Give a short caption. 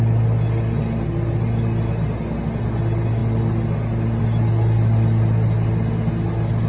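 Riding lawn mower engine running steadily while mowing grass.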